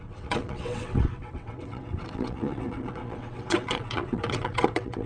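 Dog panting, with several sharp clicks and knocks about four to five seconds in as a large dog scrambles up onto a vehicle's back seat.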